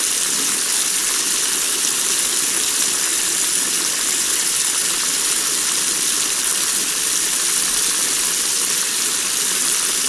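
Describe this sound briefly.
Steady rush of water, heavy rain and floodwater, heard as an even, unbroken hiss.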